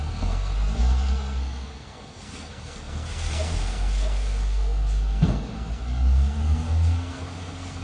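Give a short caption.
Ford Cargo tipper truck's diesel engine running and revving in swells while the raised dump body comes down, with a few knocks and a short air hiss.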